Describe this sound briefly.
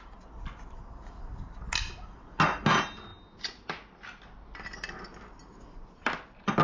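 Scattered clinks, knocks and clatters of hand tools and metal parts being handled, with a few louder knocks spread through.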